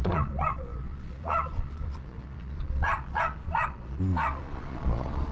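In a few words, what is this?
dog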